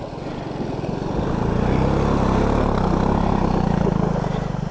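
Single-cylinder adventure motorcycle engine running at a steady throttle as the bike rides through a shallow river crossing, with water splashing and spraying off the tyres. The engine swells a little about two seconds in.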